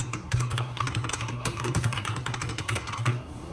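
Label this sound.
keyboard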